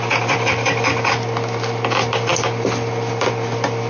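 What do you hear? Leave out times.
Fabric scissors cutting through cotton fabric.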